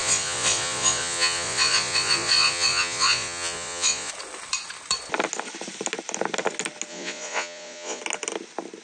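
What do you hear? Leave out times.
Food sizzling in a frying pan while a spatula stirs and scrapes, with many small clicks against the pan.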